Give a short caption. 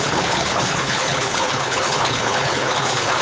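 Motor-driven sugarcane crushing machine running steadily as a bundle of cane stalks is drawn into its rollers.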